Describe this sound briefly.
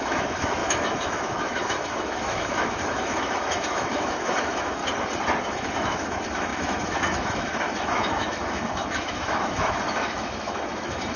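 Tractor engine running while a tractor-drawn bale loader's conveyor lifts straw bales, with steady mechanical rattling and irregular knocks.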